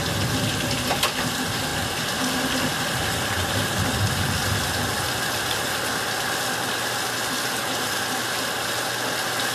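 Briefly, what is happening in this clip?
Heavy thunderstorm rain pouring steadily onto leaves.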